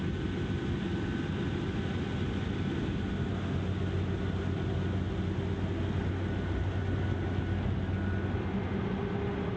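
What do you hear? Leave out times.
John Deere X9 1100 combine harvesting canola: its six-cylinder diesel engine and threshing machinery run with a steady deep hum and a faint higher whine that comes and goes. The sound grows gradually louder as the combine draws near.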